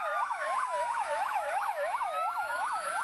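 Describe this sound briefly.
Several fire engine sirens sounding at once.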